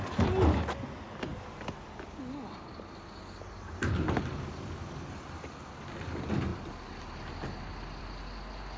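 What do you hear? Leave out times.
Mercedes-Benz Econic bin lorry running, its Terberg OmniDEL bin lifts raising and tipping wheelie bins, with repeated knocks and bangs of plastic bins against the lift and body.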